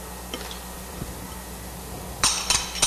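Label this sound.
bowl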